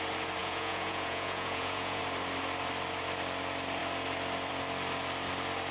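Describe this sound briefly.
A 72-inch 'Gorilla' wind machine fan running steadily: a loud motor hum over an even rush of air, with a slow regular throb in the hum.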